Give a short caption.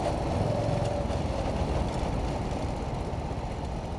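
Go-kart engine running as the kart slows down.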